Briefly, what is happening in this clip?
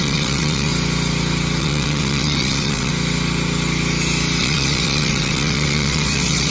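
Pressure washer motor running steadily with a constant low hum, and water spray hissing over it.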